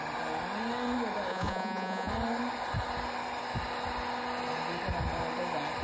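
Electric heat gun blowing hot air, coming on at the start and running steadily as it melts the top layer of wax in a candle tin. A faint wavering hum and occasional low bumps sit under the rush of air.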